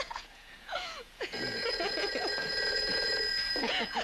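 Telephone bell ringing once for about two and a half seconds, starting about one and a half seconds in.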